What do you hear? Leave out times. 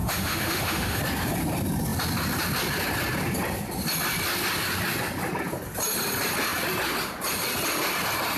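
Freight train of covered hopper cars rolling past close by, the wheels running loudly on the rails.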